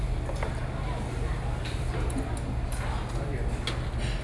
萬華夜市, Wanhua District, Taipei City - in the restaurant